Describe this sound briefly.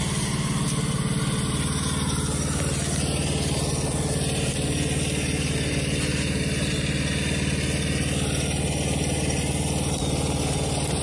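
Small 6.5 hp single-cylinder engine running steadily under load as the tractor's tyres spin and dig through mud, throwing dirt.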